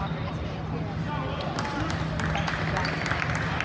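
Crowd chatter echoing in a gymnasium during a basketball game. From about two seconds in, sharp knocks and squeaks come from the court, with two short, loud squeaks near the end, as play resumes on the hardwood.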